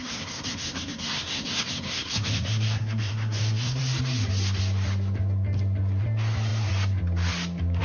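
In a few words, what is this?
spray gun, sanding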